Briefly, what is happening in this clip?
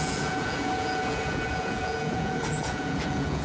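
SNCB double-deck passenger train running past, its wheels rumbling and clacking over the rails. The wheels squeal.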